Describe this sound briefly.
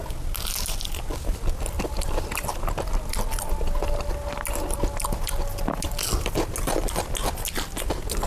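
Close-miked crunching and chewing of a crispy deep-fried samosa, with a dense run of sharp crackles and wet mouth sounds throughout, sped up to double speed.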